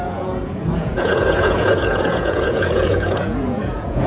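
Drink being sucked up through a straw: a noisy slurping gurgle that starts about a second in and lasts about two seconds, over faint restaurant chatter.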